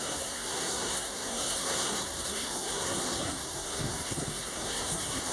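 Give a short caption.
Heavy rain pouring steadily in a severe thunderstorm, an even rushing hiss with small swells and no break.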